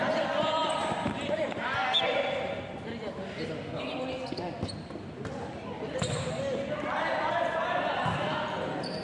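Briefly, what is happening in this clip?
Players and spectators calling and shouting in a large hall during a futsal match, with the knocks of the futsal ball being kicked and bouncing on the court.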